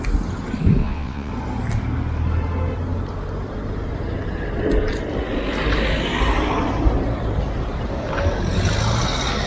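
Road traffic: cars driving through an intersection, a steady rumble of engines and tyres that swells as vehicles pass, around the middle and again later.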